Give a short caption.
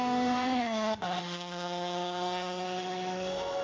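Racing car engine held at steady high revs.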